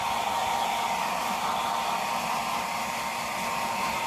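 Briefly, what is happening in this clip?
Hair dryer running steadily, its motor giving a steady whine over the rush of blown air, drying a small dog's fur after its bath.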